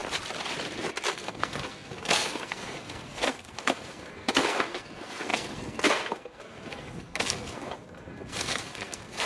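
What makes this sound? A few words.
footsteps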